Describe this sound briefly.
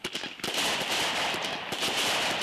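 Fab Fireworks Twisted Tails firework firing.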